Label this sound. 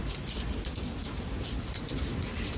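knitting needles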